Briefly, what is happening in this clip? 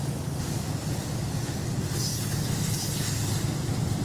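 Water hissing from a hose wand as it rinses a foam-covered car, the spray coming and going in stretches, over a steady low machine hum.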